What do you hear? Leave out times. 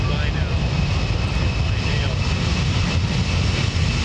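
Boeing C-17 Globemaster III's four turbofan engines at takeoff thrust during a short-field takeoff roll.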